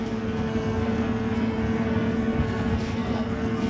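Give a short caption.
A motor vehicle engine running steadily with an even hum.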